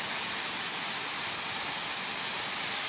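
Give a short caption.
Heavy rain falling: a dense, steady hiss.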